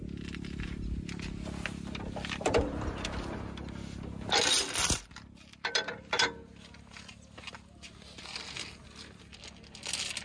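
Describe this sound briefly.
Heavy steel chain clinking and rattling as it is handled and hooked onto a mini tractor's rear hitch.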